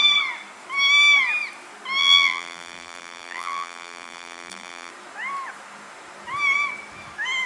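Newborn kitten mewing in a string of short high-pitched cries, each rising and falling in pitch, with a lull around the middle.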